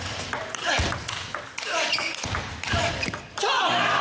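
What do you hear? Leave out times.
Table tennis rallies: the ball clicking sharply off the paddles and bouncing on the table in quick series of ticks, broken by two short near-silent gaps between points.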